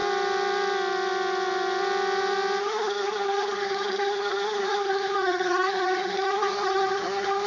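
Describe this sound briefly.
Diatone 250 quadcopter's motors and propellers whining steadily in a hover.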